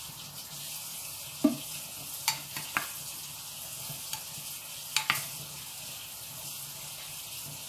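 A metal spoon stirring sliced onion in hot water and vinegar in a glass bowl, clinking sharply against the glass about five times, over a steady low hiss.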